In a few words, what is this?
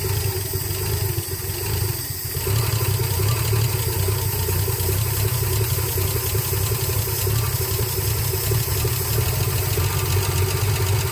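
truck engine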